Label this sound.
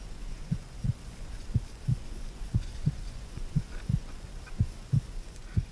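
thumps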